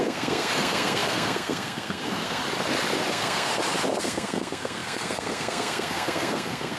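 Sea surf washing against the rocky shore below, a steady rush that swells and eases, with wind gusting and crackling on the microphone.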